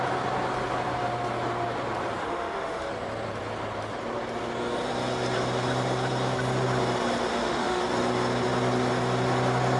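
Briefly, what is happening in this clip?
Turbocharged Toyota Avanza's 2NR-VE four-cylinder engine heard from inside the cabin under load at highway speed, over steady road noise and a faint high whine.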